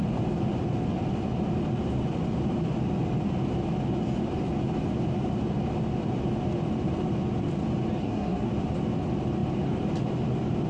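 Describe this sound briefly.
Steady cabin drone of a Boeing 747-400ER in flight: its General Electric CF6 turbofans and the rush of air past the fuselage, heard from inside the cabin.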